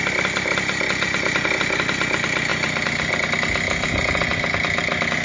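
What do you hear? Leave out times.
1975 Hodaka Dirt Squirt's 100cc single-cylinder two-stroke engine idling steadily.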